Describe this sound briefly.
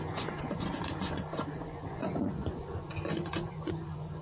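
Paper coffee filter crinkling as it is folded and pressed into a pour-over holder, with small taps and clicks.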